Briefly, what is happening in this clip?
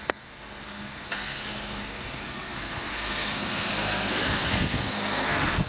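A motor vehicle running: a steady low engine hum.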